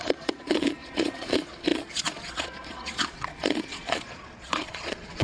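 Clear ice cubes being bitten and chewed with the teeth: a rapid, irregular run of sharp cracks and crunches, several a second.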